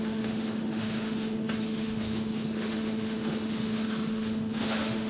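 Plastic film rustling and crinkling under the hands as a ground-beef roll is rolled up in it, louder in a few soft patches, over a steady low hum.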